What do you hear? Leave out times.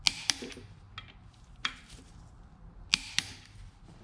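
Torque wrench tightening the connecting rod bolts of a Ford 4.6 modular V8 in stages up to 65 foot-pounds: a few sharp metallic clicks, two of them in quick pairs, with light tool handling between.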